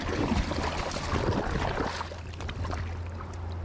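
Water splashing and sloshing as a steelhead thrashes in shallow water at the bank after slipping out of an angler's hands. It is busiest and loudest in the first two seconds, then calms to a lighter churning.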